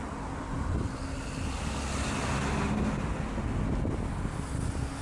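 Road traffic passing close by: tyre and engine noise swells to a peak about halfway through as a vehicle goes past, with wind noise on the microphone.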